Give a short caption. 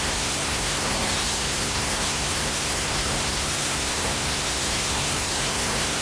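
Loud, steady white-noise static: an even, unbroken hiss, strongest in the high end.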